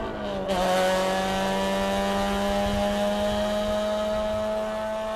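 Honda Civic EG6 engine pulling hard under acceleration. Its pitch drops briefly just after the start as it shifts up, then climbs slowly and steadily through the next gear, and the sound fades near the end.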